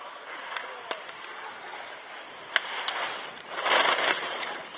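Race skis carving across packed snow in giant slalom turns: a scraping hiss that swells loudly about four seconds in as the racer passes close by, and again near the end. A few sharp clicks come earlier.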